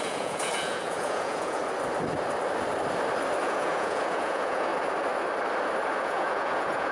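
Freight train of tank wagons moving away down the track after its last wagon has cleared the crossing: a steady noise of steel wheels on the rails, with a sharp click or two in the first second.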